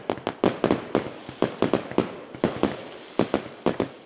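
Fireworks going off: an irregular run of sharp bangs, about five a second, with crackling between them.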